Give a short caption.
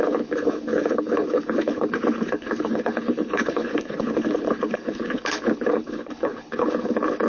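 Dense crackling and rustling of regenerator filling material as it is pressed by hand into the metal regenerator housing of an ST05G Stirling engine, with many small scrapes and taps against the metal.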